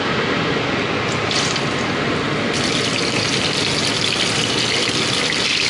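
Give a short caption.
Mahi-mahi fillets laid into a hot frying pan and sizzling, over a steady rushing background noise.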